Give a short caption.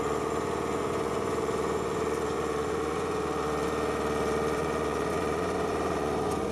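Makino L2 vertical machining center face milling ductile cast iron (FCD450) with a 50 mm face mill.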